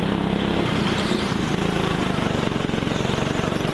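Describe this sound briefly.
Go-kart engine running under load, its pitch rising and falling as the kart slows for corners and accelerates out of them.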